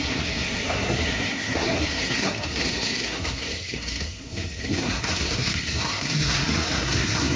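A toy train's small motor and gears running, with a steady fast clicking rattle that dips briefly about halfway.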